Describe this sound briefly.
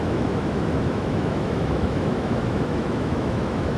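Steady rushing of a creek and waterfall.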